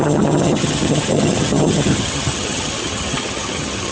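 Strong storm wind buffeting the phone's microphone: loud rough gusts in the first two seconds, then a steadier rushing.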